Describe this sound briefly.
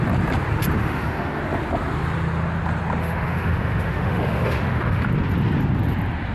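Wind buffeting a phone microphone over the steady noise of passing road traffic.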